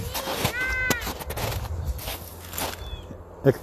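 A young girl's short, high-pitched wordless vocal sound, a squeal that rises and falls about a second in, over a low steady rumble.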